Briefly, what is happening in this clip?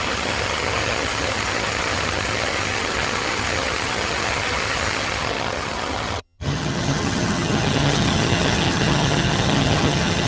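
Waterfall in heavy flow after a hurricane, rushing steadily.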